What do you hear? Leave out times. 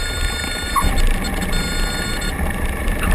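Grumman Tiger's four-cylinder Lycoming engine and propeller heard from inside the cockpit, throttled back for landing.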